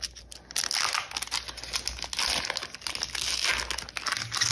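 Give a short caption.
Foil wrapper of a Pokémon trading-card booster pack being torn open and crinkled in the hands: a run of irregular crackles and rips.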